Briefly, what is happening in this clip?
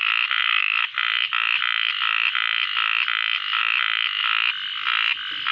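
Chorus of frogs calling continuously, a dense run of rapid, overlapping pulsed calls.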